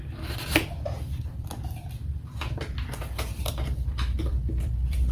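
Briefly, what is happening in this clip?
Hands handling a long cardboard box: scattered faint scrapes, taps and rustles.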